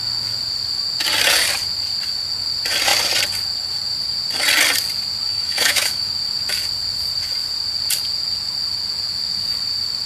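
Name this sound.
hoe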